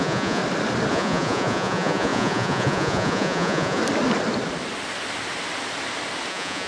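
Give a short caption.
Steady rushing of a small, rocky mountain creek running over stones.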